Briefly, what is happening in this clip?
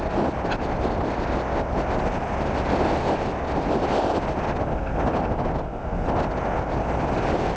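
Wind buffeting the microphone of a camera moving fast downhill, over a steady rumble of rolling on asphalt.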